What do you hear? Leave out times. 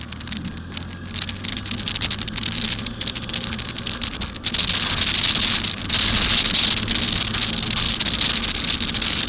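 Wind rushing over the microphone of a moving motorcycle, with the bike's engine running steadily underneath.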